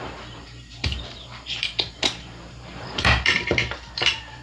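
Irregular sharp clicks and taps of hand tools on a CRT TV's circuit board while the memory IC is being desoldered, the loudest about three seconds in.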